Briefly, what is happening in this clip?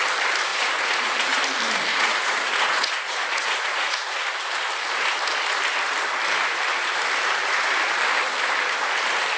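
Concert audience applauding steadily.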